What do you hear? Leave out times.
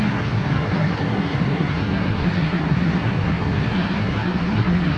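Tugboat's diesel engines running with a loud, steady low drone.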